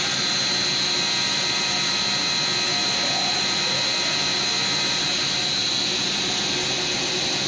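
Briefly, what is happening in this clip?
PVC wood-plastic board extrusion line running.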